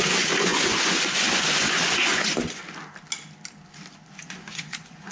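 Paper bag rustling and crinkling as hands rummage inside it for about the first three seconds. Then a few light clicks as an object is handled.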